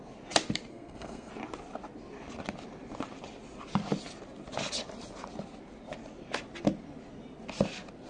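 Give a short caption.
Cardboard and paper packaging of an Apple Watch box being handled and opened by hand: a scattering of faint clicks, taps and short rustling scrapes.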